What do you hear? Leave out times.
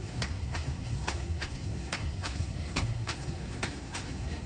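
Multi-spindle Ambar charkha being hand-worked.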